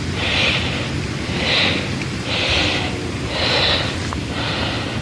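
A person breathing close to the microphone: soft hissing breaths about once a second.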